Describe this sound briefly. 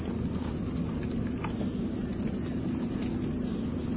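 Scattered light clicks and rattles of a collapsible nylon-mesh umbrella fish trap being handled over a bucket.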